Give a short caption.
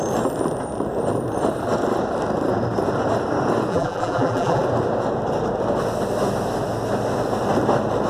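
A bus driving through town streets: its engine runs under steady, loud road and tyre noise.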